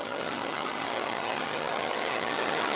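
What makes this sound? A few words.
crossing bells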